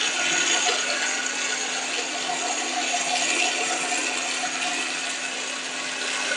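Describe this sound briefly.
Yonanas frozen-fruit dessert maker running while its plunger pushes frozen fruit through the chute: a steady motor hum with grinding noise.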